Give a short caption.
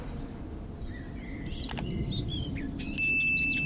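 A Claas self-propelled forage harvester and a Case Puma 185 tractor running while chopping grass silage.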